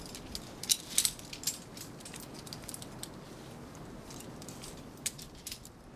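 Light metallic clinking and clicking of climbing hardware such as carabiners over a steady low rumble, in two short clusters, one about half a second in and another near the end.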